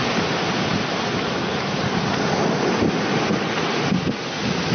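Steady wind rushing over the microphone with ocean surf washing in behind it, and a few brief thumps near the end.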